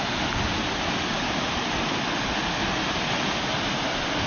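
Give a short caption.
Whitewater rapids rushing steadily through a narrow rock gorge.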